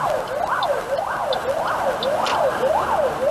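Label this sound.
siren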